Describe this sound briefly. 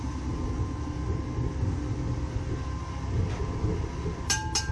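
Gas-fired melting furnace burner running with a steady low rumble.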